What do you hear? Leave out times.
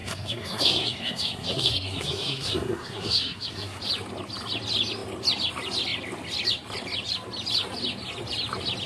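Hand milking.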